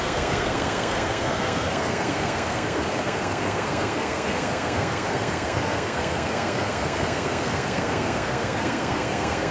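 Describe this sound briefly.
Rocky stream rushing in a small cascade of white water over boulders right beside the microphone, a steady, even rush with no breaks.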